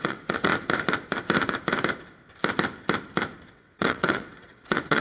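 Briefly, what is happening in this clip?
Fireworks going off.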